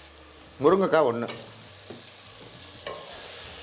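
Onion, tomato and brinjal pieces sizzling as they sauté in hot oil in a pot, stirred with a wooden spatula that knocks against the pot a couple of times near the end. One spoken word is heard about a second in.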